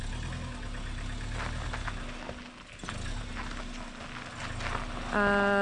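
Subaru car engine running as the car manoeuvres slowly on a rough track, with a low rumble and a steady hum. A loud, steady pitched tone starts near the end.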